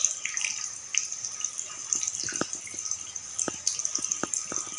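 Water dripping into shallow standing water: about ten irregular, sharp plinks, most of them in the second half, over a faint steady high hiss.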